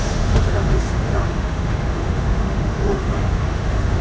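Steady engine and road rumble heard from inside a moving car's cabin, with quiet voices talking now and then.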